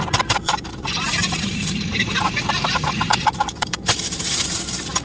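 A plastic produce bag rustling and crinkling as a bell pepper is taken out of it, with sharp knocks of items set down on the counter, two of them about a second in.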